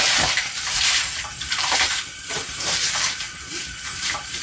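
Soft kitchen handling sounds: a spoon stirring in a steel pot of liquid okroshka, with scattered light clinks and sloshes.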